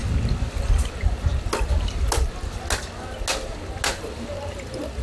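Broad knife chopping through the head and bones of a large brown croaker (Miichthys miiuy) onto a cutting board: five sharp chops a little over half a second apart, starting a bit before halfway, after low handling noise.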